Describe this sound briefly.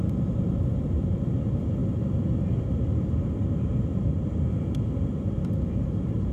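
Cabin noise of an Airbus A319 on its takeoff roll, heard from a window seat over the wing: the jet engines at takeoff thrust together with the deep rumble of the wheels on the runway. Loud and steady throughout.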